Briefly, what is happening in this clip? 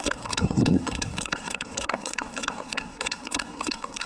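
Antique Willcox & Gibbs chain-stitch sewing machine running.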